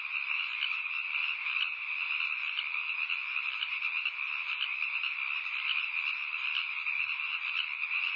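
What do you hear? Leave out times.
A steady, unbroken night chorus of many frogs croaking, thick with fast overlapping calls.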